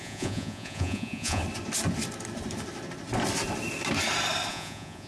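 Someone moving about and settling in on a wooden porch deck: irregular knocks and thumps with shuffling between them, dying down over the last second or so.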